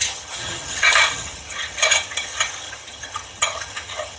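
Scattered small clicks and clinks of hand tools and small guitar parts being handled on a workbench, with a sharp double click about a second in as the loudest sound.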